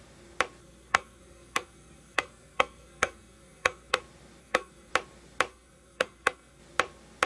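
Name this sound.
clicks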